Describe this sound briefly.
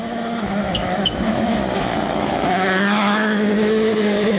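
Toyota Yaris Rally1 car's turbocharged four-cylinder engine revving hard, its pitch climbing and dropping over and over through gear changes and lifts.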